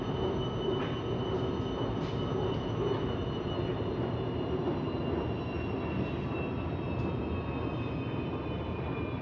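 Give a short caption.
Inside a CSR Zhuzhou "AMY" light-rail car running between stations: the traction motors whine over a steady rumble of wheels on track.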